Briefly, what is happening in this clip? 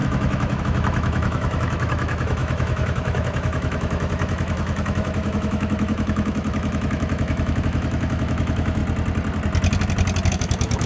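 Small Japanese compact tractor's diesel engine running steadily.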